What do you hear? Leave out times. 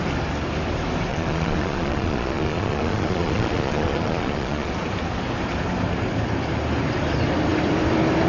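Road traffic noise.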